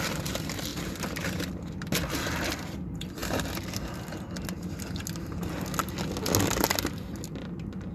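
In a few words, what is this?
paper wrapper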